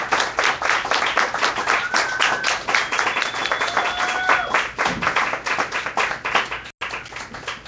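Hand clapping from a small audience after a live performance, thinning out and dying away near the end.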